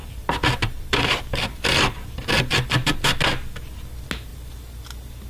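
Plastic glue squeegee scraping across the side of a plastic bucket, spreading adhesive over a glued crack in a quick run of short strokes, about three a second. The strokes stop about two-thirds of the way through, and a single sharp click follows.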